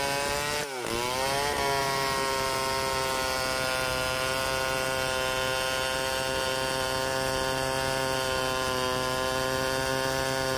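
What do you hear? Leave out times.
Large chainsaw running under load, rip-cutting lengthwise down a log freehand to mill it into planks.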